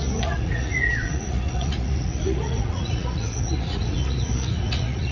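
Outdoor ambience: a steady low rumble with a thin, steady high-pitched tone over it, and a short falling bird chirp about half a second in.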